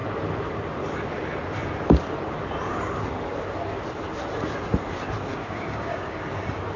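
Two short taps on a phone handset over faint room hiss: a sharp one about one and a half seconds in and a much fainter one about four and a half seconds in.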